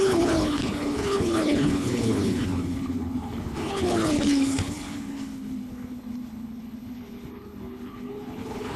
british motorcycle grand prix 2019 ... moto two ... free practice two ... maggotts ... lavalier mics clipped to bag ... bikes often hitting their rev limiter ...
23 August 2019, 15:10